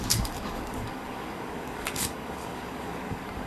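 Light handling noises: a few soft clicks and rustles as soil seedling plugs are pressed into a plastic 3D-printed holder, over a low steady room hum.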